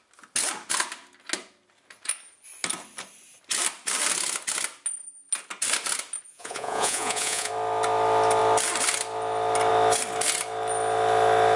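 Pneumatic impact wrench spinning on and hammering lug nuts tight on a car wheel, in short bursts and runs of up to about a second. About six and a half seconds in, a steady machine hum sets in and runs under the last few bursts.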